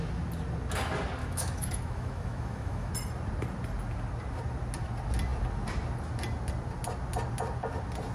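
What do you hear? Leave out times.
Metal hand tools and brake parts being handled: scattered clicks and clinks.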